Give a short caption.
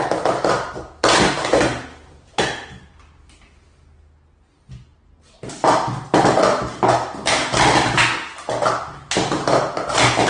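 Plastic sport-stacking cups (Speed Stacks) clattering rapidly as they are stacked up and down on a stacking mat in the cycle sequence.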